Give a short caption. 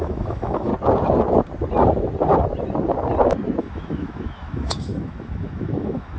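Wind buffeting the microphone in gusts.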